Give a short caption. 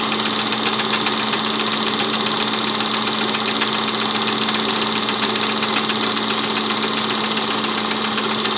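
8mm film projector running: a steady motor hum with a fast, even clatter of the film being pulled through the gate.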